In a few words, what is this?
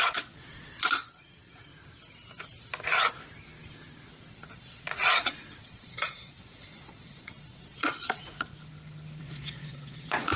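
pencil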